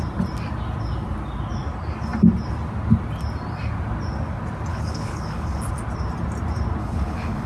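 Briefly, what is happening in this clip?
A cat playing on a wooden cat tree.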